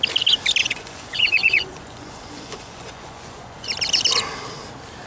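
A bird chirping in four short bursts of rapid, high notes, several quick notes to each burst.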